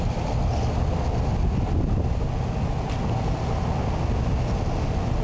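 Wind buffeting the microphone: a steady, fluttering low rumble, with a faint tick near the end.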